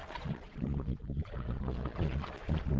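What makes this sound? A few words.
wind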